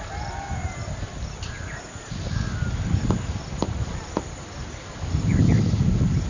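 Outdoor background noise: a fluctuating low rumble that grows louder about halfway through, under a steady high-pitched hiss and a few faint clicks.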